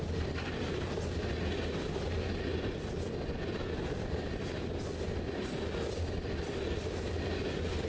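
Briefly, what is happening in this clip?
Freight train of tank cars rolling past close by: a steady rumble with wheels clicking over the rail joints.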